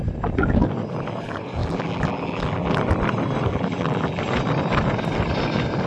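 Westland Sea Lynx twin-turbine helicopter flying a low display pass: a steady rushing rotor and turbine noise broken by many quick sharp crackles. The deep rumble underneath drops away about half a second in.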